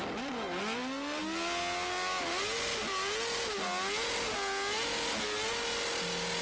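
Sport motorcycle engine revving hard during a stationary burnout. It climbs from low revs, is blipped up and down several times, then is held at steady high revs near the end, over the hiss of the spinning rear tyre.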